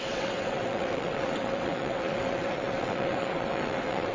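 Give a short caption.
Machinery on a container factory floor running.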